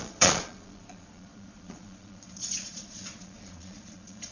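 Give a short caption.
Dishes being hand-washed in a stainless steel sink.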